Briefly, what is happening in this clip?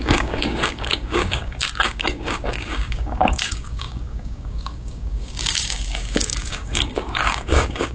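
Crisp, flaky kouign-amann pastry being bitten and chewed close to the microphone. Its caramelised, laminated layers give many sharp, irregular crunches and crackles.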